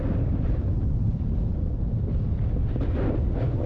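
Wind rushing over an action camera's microphone during a fast descent of a steep ski run: a steady, heavy rumble, with a few sharper scrapes of edges on hard-packed snow about three seconds in.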